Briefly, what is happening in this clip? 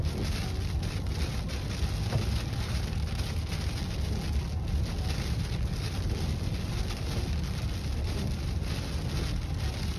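Heavy rain hitting a moving vehicle's roof and windshield over a steady low rumble of tyres on a wet highway, heard from inside the cab.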